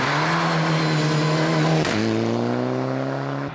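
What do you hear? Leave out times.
Rally cars, one of them a Subaru Impreza, driving flat out through forest-stage bends one after another, engines revving hard with pitch rising and falling through gear changes. The sound changes abruptly several times as one car gives way to the next.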